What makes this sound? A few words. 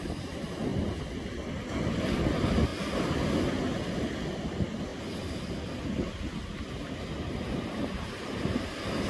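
ocean waves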